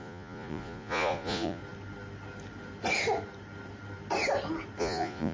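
A young child coughing in about five short bursts, spread out with pauses between them.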